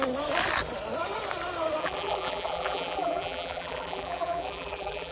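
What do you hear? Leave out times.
Drivetrain of a 1/10-scale RC rock crawler, a Holmes Hobbies Crawlmaster Sport 13-turn brushed motor through a geared transmission, whining as it crawls over rock. Its pitch rises and falls with the throttle.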